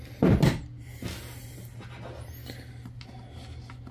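Two quick knocks about half a second in, then faint rustling and a few small clicks of hands handling tools, screws and the metal mounting plate on a workbench.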